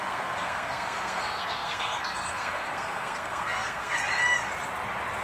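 A fowl calls once, a short pitched call about three and a half seconds in, over a steady background hiss. Faint high chirps come a couple of seconds earlier.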